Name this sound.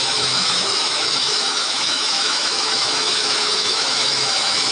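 angle grinder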